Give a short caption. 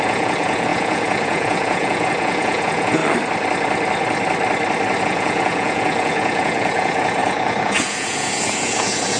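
Boat-hauling truck's engine idling steadily.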